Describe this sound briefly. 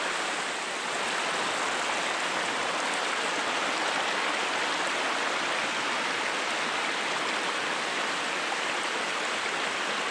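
Fast-flowing mountain stream water rushing steadily.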